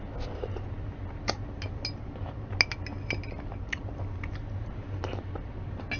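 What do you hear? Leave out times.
A person eating soup: chewing and mouth noises with scattered sharp clinks of a metal spoon against glass dishes.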